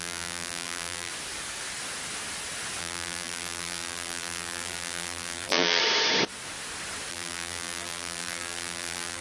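Steady static hiss on the aircraft's radio audio. About five and a half seconds in, a louder burst of radio noise lasts under a second and cuts off suddenly.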